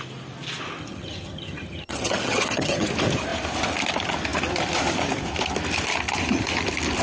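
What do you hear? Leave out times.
Stiff, dry palmyra palm leaves and stalks rustling and crackling with sharp snaps and clicks as the climber moves among the fruit bunches at the crown.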